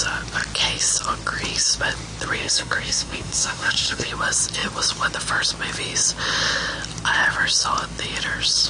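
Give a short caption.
A woman whispering in short phrases with brief pauses, too breathy for the speech recogniser to write down.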